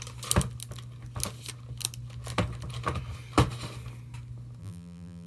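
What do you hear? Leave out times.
Light clicks, taps and rustles of a paintbrush and painting supplies being handled on a tabletop, over a steady low hum.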